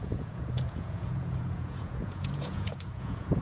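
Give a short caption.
Steel links of a studded ATV tire chain clinking and jangling as it is handled and hooked together on the tire, with several sharper metal clanks.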